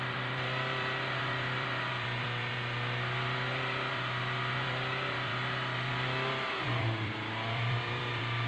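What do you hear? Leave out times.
A Toyota Innova's engine runs at steady, raised revs while its exhaust pours white smoke during a carbon-cleaning treatment, as the carbon burns off.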